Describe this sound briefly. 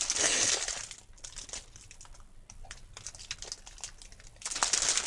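Plastic bags crinkling and rustling as things in them are rummaged through, in two busy spells with a quieter stretch of scattered small crackles in between.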